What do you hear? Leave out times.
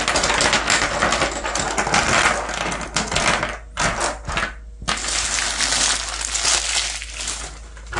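Plastic ballpoint pens clattering and clicking against one another and sliding on a tabletop as they are pushed into rows.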